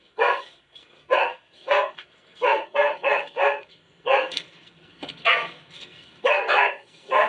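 A dog barking repeatedly: a dozen or more short, sharp barks in uneven runs, some coming three or four in quick succession.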